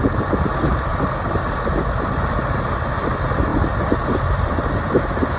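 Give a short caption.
Deuce-and-a-half army truck's engine running steadily while a worm-drive electric winch drags the truck slowly out of deep mud on a triple-line pull.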